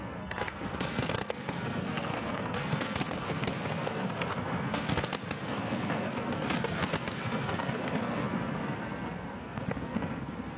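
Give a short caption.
Aerial fireworks shells bursting in a rapid barrage: many sharp bangs over a continuous din.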